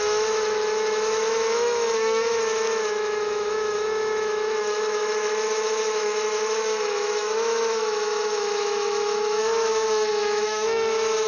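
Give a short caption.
ZMR 250 racing quadcopter's brushless motors and propellers whining steadily, heard from the quad's own onboard camera, the pitch wavering slightly up and down as the throttle changes in flight.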